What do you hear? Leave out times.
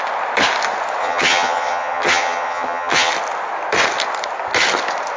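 Gränsfors Bruks Small Forest Axe chopping into a dead log.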